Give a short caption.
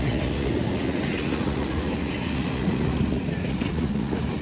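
Intermodal freight cars carrying double-stacked containers and trailers rolling past close by: a steady loud rumble of steel wheels on rail with a rhythmic clickety-clack of the trucks.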